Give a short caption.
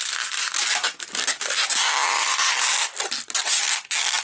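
Inflated latex twisting balloon rubbed, squeezed and twisted in the hands, bubbles turning against each other: a near-continuous scratchy, crinkly rubbing with short breaks.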